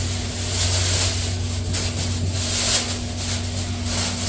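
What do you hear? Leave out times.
Bathhouse ambience.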